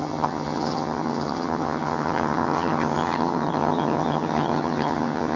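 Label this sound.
train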